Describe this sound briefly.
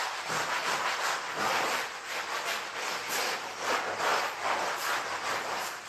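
A cloth being rubbed back and forth over a chalkboard to erase it: a rasping wiping sound made of quick strokes.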